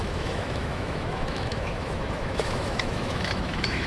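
Steady rush of water pouring through a dam spillway, with a low rumble, and a few light clicks and knocks scattered through it.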